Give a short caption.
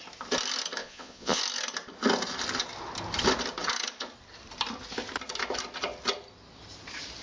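Hand ratchet and socket clicking in runs as bolts are worked loose, with scattered metal knocks and scrapes on the steel parts.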